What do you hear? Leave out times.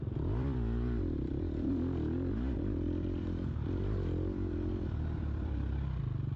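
KTM 250 XC-F four-stroke dirt bike engine under race load, its revs rising and falling over and over as the throttle is worked.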